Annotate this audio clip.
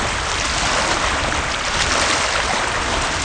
Soundscapes > Nature
Ambient recording in a lake shore. Medium wind. Some seagulls and dogs might be heard.